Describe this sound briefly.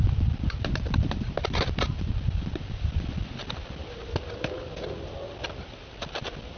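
Spade cutting and scraping into grassy soil.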